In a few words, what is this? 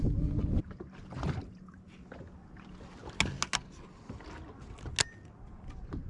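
boat motor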